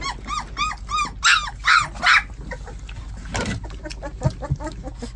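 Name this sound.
puppy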